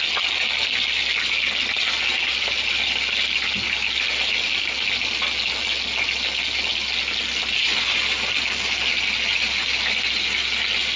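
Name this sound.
frying fish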